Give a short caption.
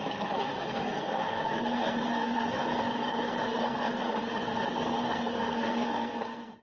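Electric juice blenders running with a steady whir as they mix fruit juice.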